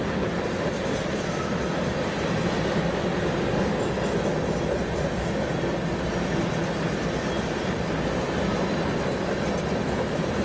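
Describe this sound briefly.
Freight cars of a long train rolling past at close range: a steady rumble and rattle of steel wheels on the rails, with rhythmic clickety-clack as the wheels cross rail joints.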